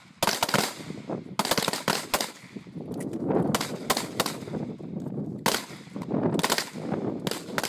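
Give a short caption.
Several handguns firing at once along a firing line.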